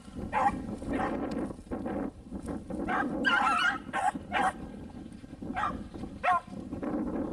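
Pack of beagles baying and barking in short, irregular calls as they run a rabbit's scent trail, over a steady low background noise.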